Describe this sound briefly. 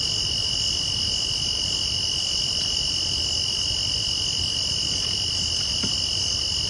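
Evening chorus of crickets: a faint, unbroken high trill at two steady pitches.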